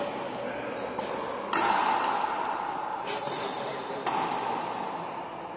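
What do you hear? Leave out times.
Frontenis rally: the rubber ball cracks off rackets and the front wall a few times, each hit ringing on in a long hall echo.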